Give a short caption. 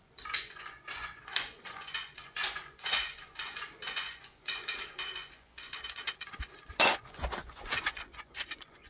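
Powder-coated steel tubes and fittings of an IKEA RIGGA clothes rack being handled and fitted together: scattered metallic clicks and knocks.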